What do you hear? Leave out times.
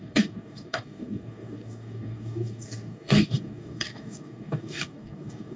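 Hands handling a stack of trading cards: a scattered series of sharp clicks and taps of the cards.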